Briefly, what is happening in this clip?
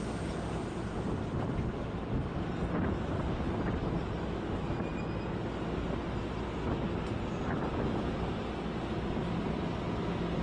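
New Jersey Transit double-deck passenger cars rolling past, wheels rumbling steadily on the rail with light high-pitched wheel squeal.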